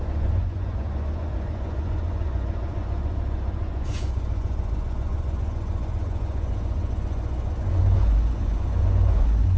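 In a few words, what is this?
diesel engine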